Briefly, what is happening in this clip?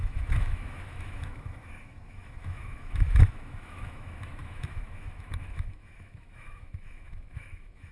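Mountain bike ridden down a dirt singletrack, recorded on a mounted action camera: wind rumbling on the microphone in gusts that swell and fade.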